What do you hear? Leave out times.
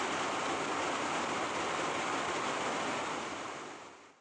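Steady, loud rush of a small waterfall on a river.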